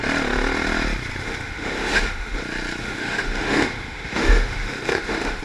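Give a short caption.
Dirt bike engine running under way, its pitch rising and falling with the throttle, with frequent clattering knocks as the bike rides over rough trail ground.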